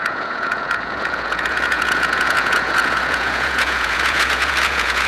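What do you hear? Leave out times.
Formula 2000 race car engine running steadily.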